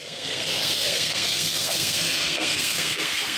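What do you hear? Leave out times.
LG front-loading washing machine mid-wash.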